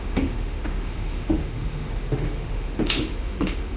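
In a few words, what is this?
footsteps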